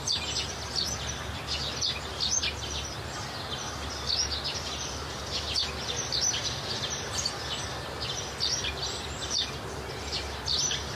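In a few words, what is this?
bird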